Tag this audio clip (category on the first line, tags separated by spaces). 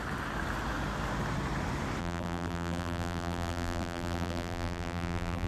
Soundscapes > Urban
bus public transportation